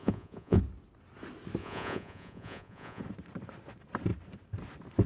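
Handling noise around a car's glovebox and dashboard trim: several sharp knocks and clicks, the loudest about half a second in, between soft rustling and scraping.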